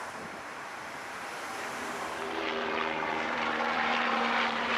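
An engine droning with a steady hum, coming in about two seconds in and growing louder toward the end.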